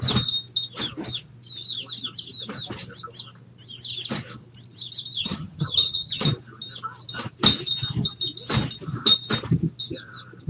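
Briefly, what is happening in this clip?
Baby chicks peeping almost without pause, a run of short, high, falling cheeps, with scattered sharp clicks and knocks and a steady low hum underneath.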